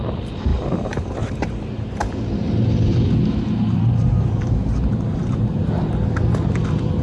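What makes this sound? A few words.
engine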